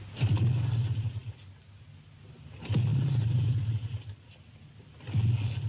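Motorbike engine kick-started three times, each time rumbling for about a second and then dying away without catching.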